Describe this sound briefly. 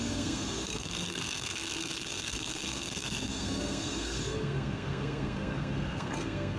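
TIG welding arc at 100 amps on brass.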